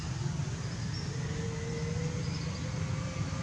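Steady low rumble of a motor vehicle's engine running nearby, with a faint humming tone that slowly rises in pitch.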